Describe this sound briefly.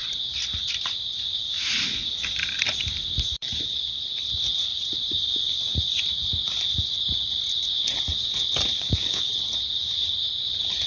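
Steady chorus of insects, a continuous high-pitched buzz, with scattered crackles and clicks over it.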